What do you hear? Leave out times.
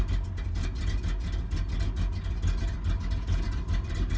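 Chevrolet C10's 350 small-block V8 idling steadily through Flowmaster Series 40 mufflers, a deep, even exhaust note.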